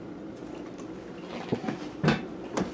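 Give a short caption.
Knocks and clinks of a refrigerator being rummaged through, its doors and the things inside being handled: a string of separate sharp knocks.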